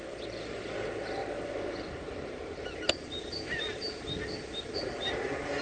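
A flock of geese calling in flight: a run of short, high honks over a low, steady background rumble. A single sharp click about three seconds in.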